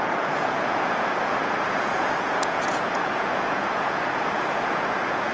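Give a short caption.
Waterfall: a steady, even rush of falling water that holds constant throughout.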